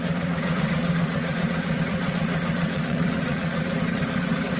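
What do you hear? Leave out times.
1974 Mercury 4 hp single-cylinder two-stroke outboard running steadily with its lower unit in a test barrel of water.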